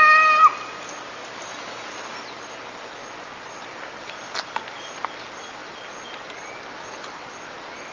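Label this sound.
animal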